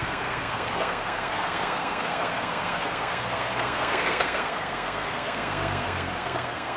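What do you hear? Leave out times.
Floodwater running through a street: a steady rushing of moving water.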